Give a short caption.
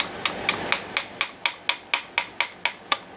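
A hammer tapping the bottom brake-pad retaining pin through a disc brake caliper.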